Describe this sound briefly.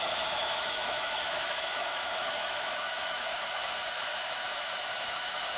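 DeWalt 20V Max cordless deep-cut bandsaw's brushless motor and blade running steadily as it cuts through a thick steel pipe, making a continuous high whir that never cuts out. The safety paddle switch is held down the whole way.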